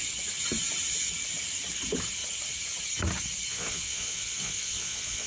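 Steady hiss of compressed air flowing through the air hose and clip-on chuck into a tire as it is aired up. A few soft knocks are heard over it, the loudest about two and a half seconds in when the plastic jug of soapy water is set down on the concrete floor.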